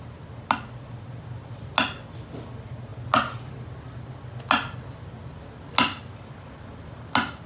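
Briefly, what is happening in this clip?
A metal fork clinking against a clear storage container as it is dipped into and lifted out of slime.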